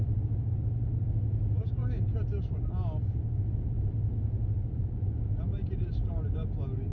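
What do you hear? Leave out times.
Steady road noise inside a moving car's cabin: a low engine and tyre drone at cruising speed.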